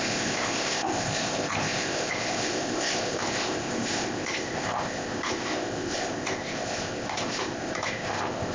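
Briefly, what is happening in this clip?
Shredded carrots and green beans sizzling in a nonstick wok, a steady frying hiss.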